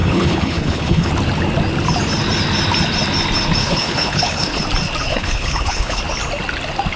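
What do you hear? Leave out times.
Steady sound of running water.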